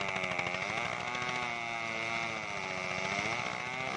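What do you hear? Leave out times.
Homemade engine-driven circular saw bench ripping a coconut-palm log: the engine runs without a break, its pitch wavering up and down as the blade takes the load, with a steady high whine over it.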